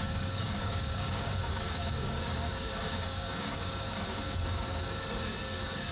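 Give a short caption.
Barbecue rotisserie's drive turning its toothed gear wheel.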